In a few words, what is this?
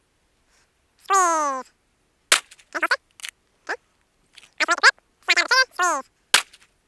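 handgun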